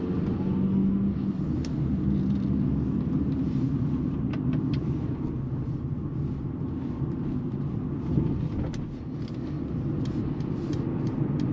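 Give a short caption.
Tyre and road noise inside the cabin of a Mercedes EQB 350 4MATIC electric SUV as it speeds up and cruises.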